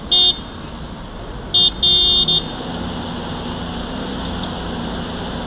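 A vehicle horn honks four times: one short toot, then a quick toot, a longer blast and a last short toot about a second and a half later. Under it runs the steady rumble of roadworks machinery and traffic, with a lower engine drone coming in about two and a half seconds in.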